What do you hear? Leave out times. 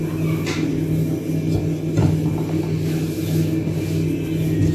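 Wooden rolling pin rolling out cornstarch-dusted dough on a countertop: a few soft knocks and brushing sounds as the pin and hands work and turn the sheet, over a steady low hum.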